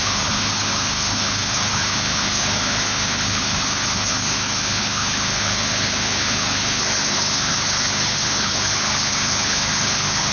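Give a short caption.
A Generac 2500 PSI pressure washer's 6-horsepower gas engine running steadily while its high-pressure jet hisses against concrete.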